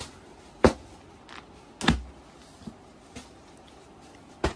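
Handling noises: a few sharp taps and knocks, the loudest about a second in, at two seconds and near the end, with fainter ticks between them.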